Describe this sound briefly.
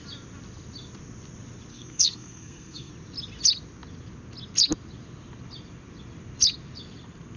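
Recently fledged Eurasian tree sparrow chick calling.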